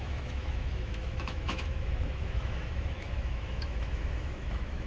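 Steady low background rumble, with a few light clicks and knocks as a motherboard is handled.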